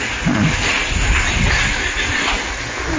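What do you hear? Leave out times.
Plastic toy shopping cart being pushed across the floor, its small wheels rumbling irregularly, with a few short soft vocal sounds from a toddler.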